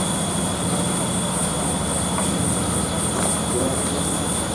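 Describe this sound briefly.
Steady high-pitched insect chorus, a fast pulsing trill of crickets.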